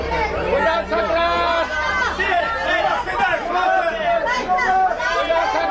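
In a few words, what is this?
chatter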